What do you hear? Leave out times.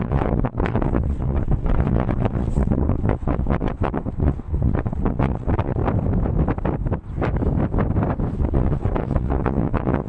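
Wind blowing across the phone's microphone: a continuous low rush that flutters and gusts throughout.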